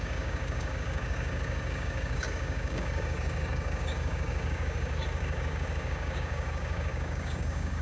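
A tractor engine running steadily at a low, even pitch, with a faint click about two and a half seconds in.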